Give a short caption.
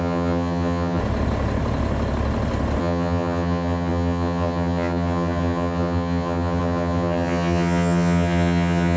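Caterpillar C13 ACERT diesel engine of a NABI 40-foot transit bus, heard from the rear seat just ahead of the engine bay, running at a steady idle.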